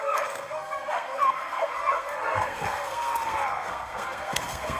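Pack of beagles baying in cry on the trail of a wild boar: many overlapping short yelps, with a few longer falling bays.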